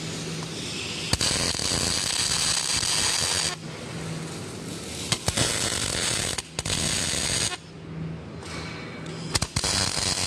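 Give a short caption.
MIG welding arc crackling as nuts are welded one after another onto a steel plate.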